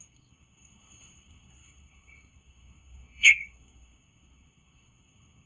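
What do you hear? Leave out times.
Yellow-vented bulbul calling.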